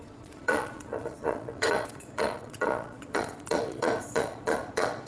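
A small hammer tapping the hard seal on the neck of a Beluga Gold Line vodka bottle: about a dozen sharp taps that come faster toward the end, chipping the seal away to open the bottle.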